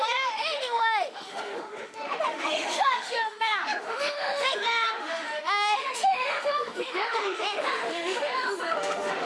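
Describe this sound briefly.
Several people talking over one another at once: continuous overlapping chatter of a crowd, with no single voice standing out.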